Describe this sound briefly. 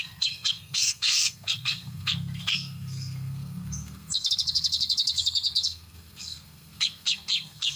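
Several songbirds singing together, a medley of bulbul-type and leafbird songs.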